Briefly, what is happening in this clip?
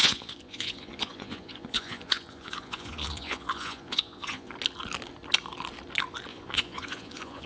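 Biting and chewing into crispy fried chicken drumsticks, with many sharp, irregular crunches of the breaded skin. A faint steady hum runs underneath.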